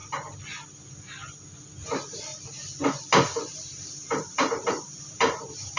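A spatula stirring sliced chillies in a non-stick frying pan, with irregular scrapes and knocks against the pan over a steady hiss of sizzling oil. The knocks come thicker in the second half.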